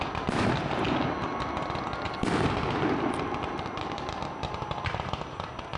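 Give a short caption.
Fireworks display going off: a continuous barrage of bangs and crackling, with heavier booms now and then.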